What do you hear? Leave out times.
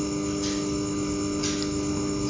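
Steady faint electrical mains hum made of several steady tones.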